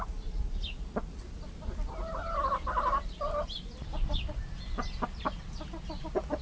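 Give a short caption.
Chickens clucking: a run of short, repeated calls, with sharp clicks and a low rumble underneath.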